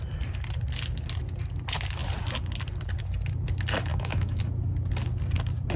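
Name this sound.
card pack wrapper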